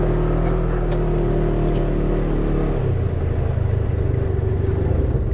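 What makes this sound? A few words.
UTV engine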